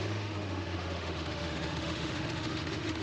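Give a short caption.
1956 Chevy gasser's freshly rebuilt engine running through new headers on its first start.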